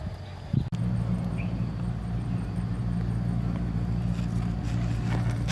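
Steady low hum of a clustered honeybee swarm, starting about a second in after a short knock. A rustle comes near the end.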